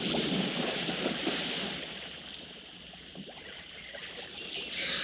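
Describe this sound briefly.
A swimmer doing front crawl in a pool.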